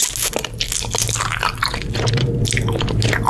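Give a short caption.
A bite into an eyeball gummy, a white gummy shell around red jelly.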